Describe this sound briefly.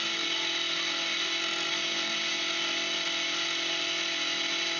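Milling machine running steadily with its cutter milling metal knife bolsters, a continuous motor and spindle whine with a high cutting tone.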